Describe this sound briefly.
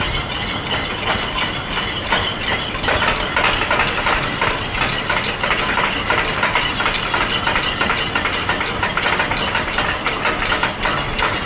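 Wire whisk beating egg yolks and water in a small stainless steel saucepan, a steady run of wires ticking and scraping against the pan as the mixture is cooked into a sabayon over low heat.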